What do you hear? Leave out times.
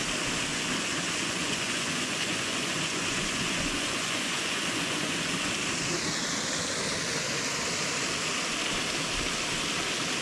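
Steady rush of a small waterfall pouring into a mountain-stream plunge pool, with the stream's water running over the rocks below it.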